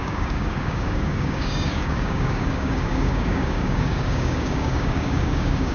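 Steady low background rumble of an outdoor recording, with one short, high-pitched animal call about one and a half seconds in and a fainter one about four seconds in.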